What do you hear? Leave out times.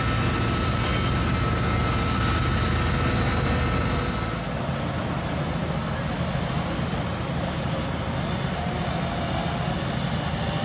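Fire engines' diesel engines and pumps running steadily at a fire scene: a low rumble with a steady high-pitched whine on top.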